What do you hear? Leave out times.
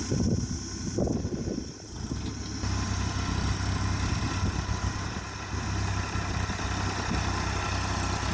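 New Holland 3630 tractor's three-cylinder diesel engine running steadily under load as it works its front dozer blade through loose soil, growing gradually louder.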